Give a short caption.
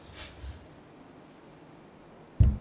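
Magnetic balls handled lightly.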